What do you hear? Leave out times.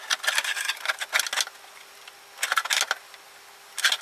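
Irregular clicks, clinks and rattles of metal parts being handled as an old valve wire recorder's metal chassis and panels are taken apart and lifted out of its case.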